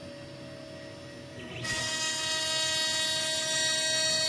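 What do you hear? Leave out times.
CNC router spindle running with a steady whine.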